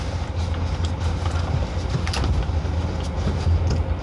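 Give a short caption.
Close-up eating sounds: biting into and chewing crispy fried chicken, with scattered short crunches and clicks.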